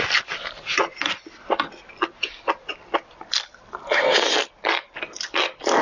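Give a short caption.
Close-miked eating of enoki mushrooms in chili oil: wet chewing and mouth clicks.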